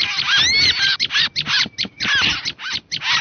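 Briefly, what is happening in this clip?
Bird-lure recording of small songbirds calling.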